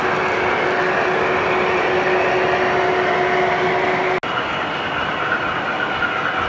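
O-gauge model trains running on the layout's track, a steady rolling rumble with a steady hum. About four and a half seconds in, the sound cuts abruptly to another train with a higher steady whine.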